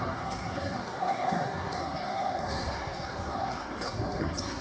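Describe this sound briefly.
Basketball dribbling on a hardwood gym floor, with sneakers squeaking in short chirps as players cut and move.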